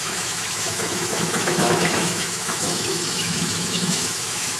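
Beef chunks sizzling steadily in hot oil in a wok as they are laid in to sear.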